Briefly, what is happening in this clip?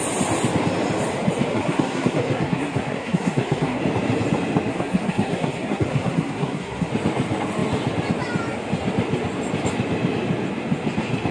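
Passenger coaches of an express train passing close by on the adjacent track: a loud, steady rumble of wheels with rapid clickety-clack over the rail joints.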